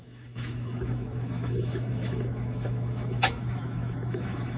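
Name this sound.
machinery hum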